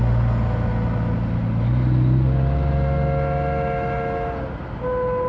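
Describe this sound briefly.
Lit-up parade semi trucks passing with diesel engines running and air horns blasting, several long multi-tone blasts.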